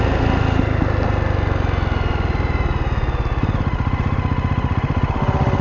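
Motorcycle engine running steadily while riding at road speed, with an even low pulsing from the exhaust.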